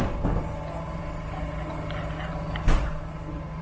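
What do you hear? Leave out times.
Steady low hum of refrigerated seafood display cases.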